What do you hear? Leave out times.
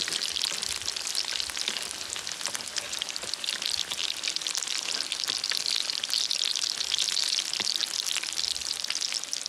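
Bread rolls deep-frying in hot oil in an iron wok: a steady crackling sizzle with constant fine spitting and a few louder pops.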